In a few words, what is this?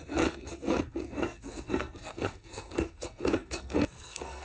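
ice chewing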